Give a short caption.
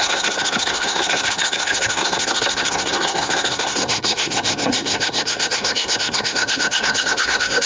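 Turning saw cutting a curve in a cherry chair-leg blank.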